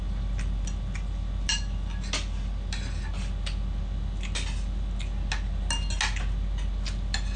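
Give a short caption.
Metal spoons clinking against ceramic plates and bowls during a meal: scattered light clinks.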